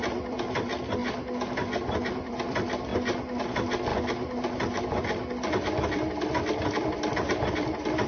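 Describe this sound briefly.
Electric sewing machine running at a slow, steady pace, sewing a decorative back-and-forth stitch along the folded edge of a quilt binding.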